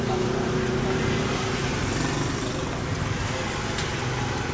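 Steady road traffic noise, motor vehicles running past, with a light click about four seconds in.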